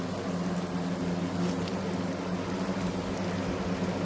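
A steady low mechanical hum over an even hiss, holding one pitch throughout.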